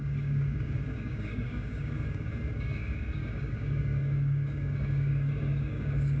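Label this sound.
boat engine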